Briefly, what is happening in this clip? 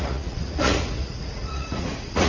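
Inside a railway passenger coach: a low rumble with irregular clunks and knocks from the train, and voices in the background.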